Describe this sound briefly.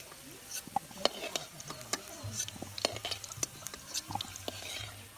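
Potatoes sizzling in hot oil in an aluminium kadai, with frequent sharp clinks and scrapes as a long metal spoon works round the pan and drops fried potatoes into a steel bowl.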